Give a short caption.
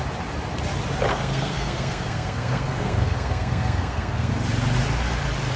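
Workshop machinery running with a steady low hum while water splashes over a basket of small metal screws.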